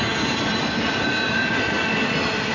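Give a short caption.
Double-stack intermodal container freight train rolling past at close range, its steel wheels running steadily on the rails with high wheel squeal throughout.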